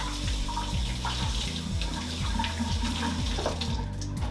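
Kitchen tap running water into a sink, shutting off about three and a half seconds in.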